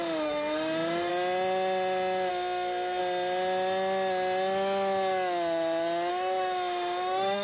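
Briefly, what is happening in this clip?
Ported Echo CS-4910 50 cc two-stroke chainsaw cross-cutting hard red oak.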